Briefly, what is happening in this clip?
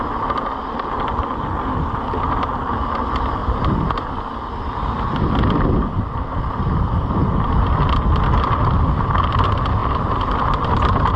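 Wind rushing over the action-camera microphone while a mountain bike rolls fast down a dirt trail, its tyres rumbling on the ground and the bike rattling and clattering over bumps.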